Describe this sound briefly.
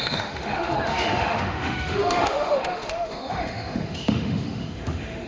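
Basketball bouncing and thudding on a hardwood gym floor during play, with voices of players and onlookers, all ringing in a large gym.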